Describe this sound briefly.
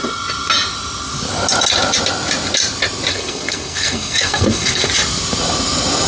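Irregular light clicks and knocks as a spindle cover and its metal clip are worked into place by hand over a blade spindle on a John Deere Accel Deep 42 mower deck.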